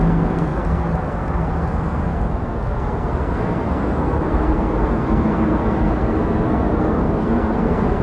On the Creek under 35W - Bridgesounds
The recent bridge expansion over Minnehaha Creek, played by the traffic above, rings regularly and resonates deeply.